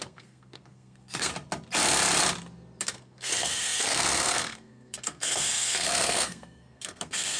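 20-volt cordless impact wrench tightening lug nuts on a car wheel: about four bursts of hammering, roughly a second each, with short blips of the trigger between them.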